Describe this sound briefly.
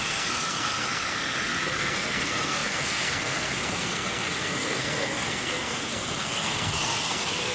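Playcraft model train running round its track, the small electric motor and wheels whirring steadily.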